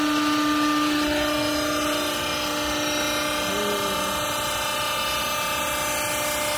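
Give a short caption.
Hydraulic power unit of a 50 kg vertical clothing baler running with a steady hum while the press ram drives down.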